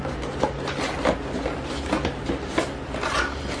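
A cardboard breast pump box being opened and handled: scattered soft scrapes and light taps of the cardboard over a low steady hum.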